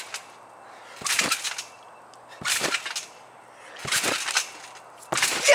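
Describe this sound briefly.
Trampoline bounces.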